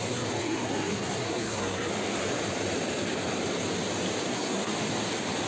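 Waterfall's falling water, a steady, even rush.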